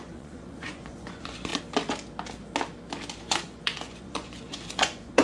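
Clear plastic bag crinkling as it is handled, an irregular run of sharp crackles that grows louder toward the end.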